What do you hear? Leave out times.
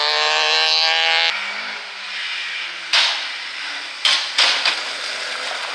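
A Trabant rally car's two-stroke engine revving hard as it pulls away on gravel.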